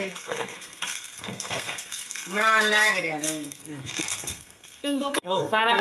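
People's voices in a small room: one drawn-out utterance in the middle and more talk near the end, with light rustling and handling noise between them.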